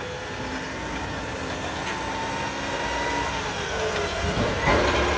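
Mack front-loading garbage truck with a McNeilus body driving up, its diesel engine getting louder as it approaches, with a steady whine over the rumble.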